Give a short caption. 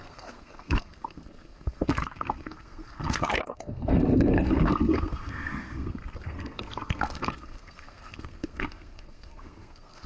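Seawater splashing and sloshing around a camera held at the waterline, with waves slapping it in irregular splashes.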